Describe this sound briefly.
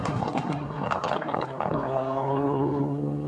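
A rally car at full speed on a tarmac stage.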